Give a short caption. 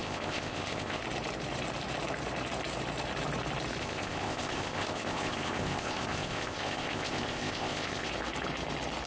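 Spaghetti in meat sauce simmering in a pan.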